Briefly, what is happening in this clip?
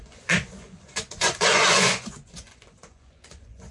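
Brown packing tape pulled off the roll in long rasping strips and pressed onto a cardboard box.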